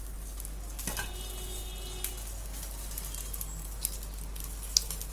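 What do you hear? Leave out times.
Hot oil sizzling under the glass lid of a pan of freshly popped popcorn, the burner just switched off, with scattered sharp clicks and ticks.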